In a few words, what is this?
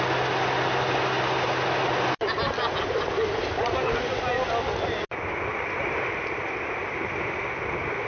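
street ambience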